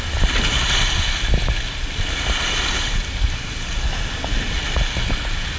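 Small waves washing and lapping against a boat's hull in the shallows, with wind rumbling on the microphone. The wash swells twice, and a few short sharp knocks stand out.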